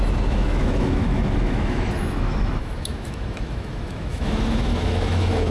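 Steady road-traffic noise from passing cars, with an engine's hum coming in near the end.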